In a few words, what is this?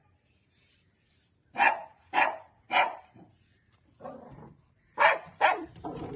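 dog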